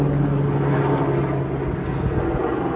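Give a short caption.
Police helicopter flying low overhead, a steady engine and rotor drone that slowly fades as it moves off.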